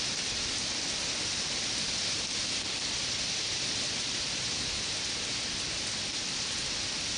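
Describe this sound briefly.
Steady downpour of rain, an even hiss, with a few faint low rumbles coming and going.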